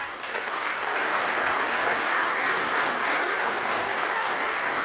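An audience applauding, starting abruptly and holding steady.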